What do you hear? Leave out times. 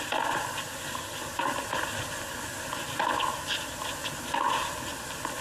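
A tennis rally.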